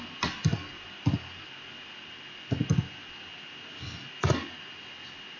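Computer keyboard keys clicking a few times, unevenly spaced, as a command is typed. The loudest key press comes about four and a half seconds in.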